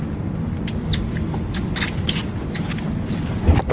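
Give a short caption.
Running noise of a JR 201 series electric train heard from inside the car: a steady low rumble.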